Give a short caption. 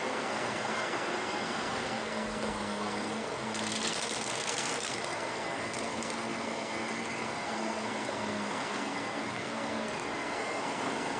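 Vacuum cleaner running steadily with an even hum.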